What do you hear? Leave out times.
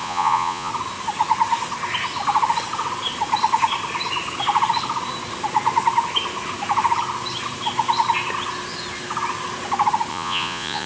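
An animal call.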